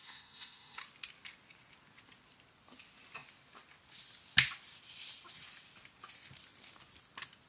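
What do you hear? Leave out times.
Ice coated in cornstarch crunching and crackling.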